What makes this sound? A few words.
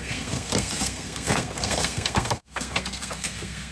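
rustling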